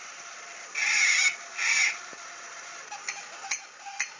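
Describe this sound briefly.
Jolly Chimp toy monkey: its motor starts up.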